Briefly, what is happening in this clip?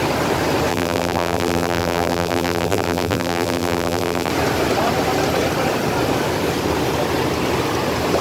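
Steady rushing of a ferry's churning propeller wake mixed with the running of its engines, an even noise with a few faint knocks.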